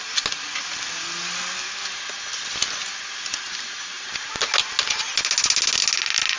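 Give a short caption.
Metal hand tools clinking and knocking.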